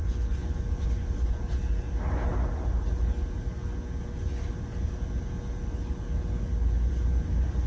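Indoor room tone: a steady low rumble with a faint constant hum, and a brief soft rush of noise about two seconds in.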